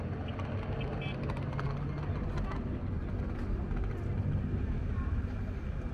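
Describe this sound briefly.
City street ambience: a steady low rumble of road traffic.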